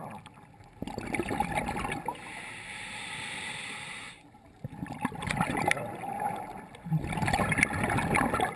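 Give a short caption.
Scuba regulator breathing heard underwater.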